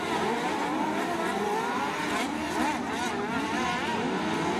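Several racing ride-on lawn mowers' engines running hard together as a pack, their pitches rising and falling over one another as the riders accelerate and back off.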